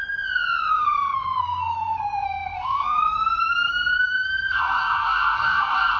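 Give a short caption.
Distant ambulance siren on a slow wail.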